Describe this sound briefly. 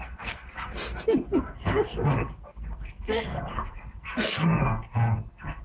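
Two dogs, a beagle and a small white-and-tan dog, play-fighting.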